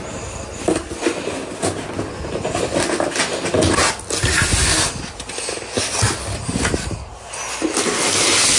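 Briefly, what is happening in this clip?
Handling noises.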